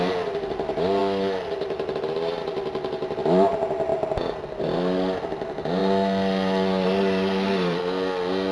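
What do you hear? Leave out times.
Small minicross motorcycle engine revving as the bike rides the course. Its pitch drops and climbs again several times with the throttle.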